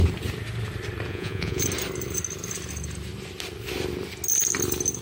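Ginger tabby kitten purring faintly and steadily while being petted, with a short rustle about four and a half seconds in.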